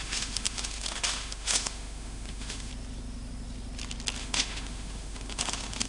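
Thin Bible pages being leafed through and turned by hand: papery crinkling rustles that come in two runs, early on and again in the second half, over a low steady hum.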